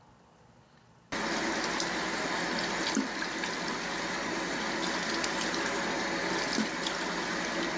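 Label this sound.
water tap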